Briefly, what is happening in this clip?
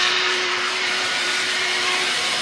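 A motor running steadily with an even whirring hum and a constant low tone.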